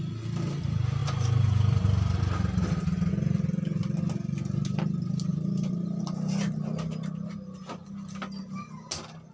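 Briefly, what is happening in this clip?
Scattered sharp clicks and taps of cable connectors and metal parts as the main board of an LED TV is unplugged and lifted off its sheet-metal chassis, over a steady low hum.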